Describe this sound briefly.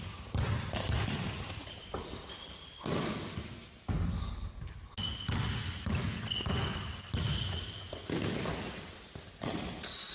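Basketballs bouncing on an indoor court, with repeated sharp bounces that echo through the gym hall. Short high squeaks from sneakers on the court floor come between the bounces.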